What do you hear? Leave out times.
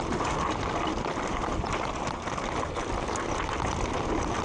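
Mountain bike clattering and rattling continuously down a rocky dirt trail, with rumbling tyre noise, picked up through a handlebar-mounted camera.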